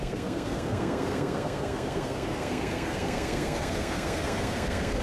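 Ocean surf washing steadily against jetty rocks, with wind on the microphone.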